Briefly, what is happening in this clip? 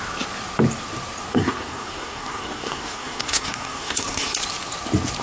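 Boots stepping on a hollow plastic mounting block.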